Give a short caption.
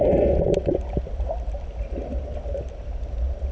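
Muffled underwater sound of shallow water sloshing and surging, heard through a submerged camera, with a low steady rumble and several sharp knocks and thumps scattered through it.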